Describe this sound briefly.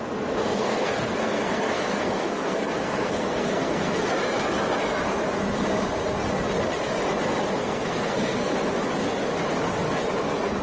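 Freight train of loaded flatcars rolling past close by: a steady rumble and rattle of steel wheels on rail.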